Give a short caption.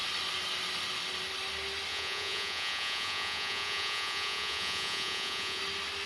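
Rig-mounted electric core drill running steadily as it cuts an exhaust-fan hole, a continuous motor whine over grinding noise, the pitch wavering slightly as the bit is fed.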